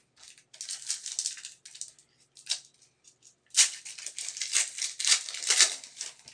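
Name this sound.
foil wrapper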